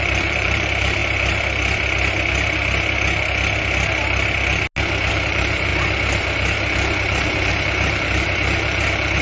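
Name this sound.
water pump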